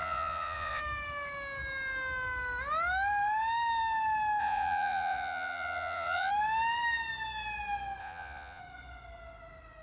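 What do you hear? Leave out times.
Fire engine's mechanical Federal Q siren, spun up several times.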